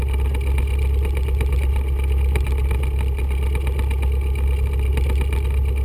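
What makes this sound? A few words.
aircraft engine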